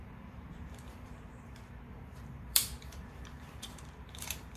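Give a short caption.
Scattered metal clicks and clinks of a Colt Series 70 .45 automatic being field-stripped by hand: steel parts sliding and knocking together, with a few sharper clicks.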